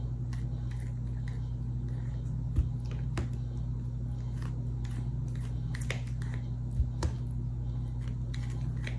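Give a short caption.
Kitchen scissors snipping through raw chicken thighs: scattered short snips and clicks, with soft wet handling of the meat. A steady low hum runs underneath.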